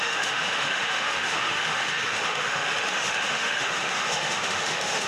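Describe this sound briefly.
O-scale two-rail model train running on the layout, heard from a car riding in the train: a steady mechanical rumble of the model's motor and wheels on the track.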